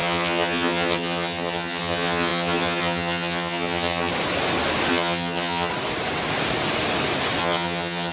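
Strong gusting wind and heavy rain of a thunderstorm, a loud steady rush, with the wind buffeting the microphone.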